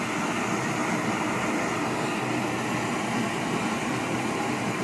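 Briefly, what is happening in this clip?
Steady hiss of a gas torch.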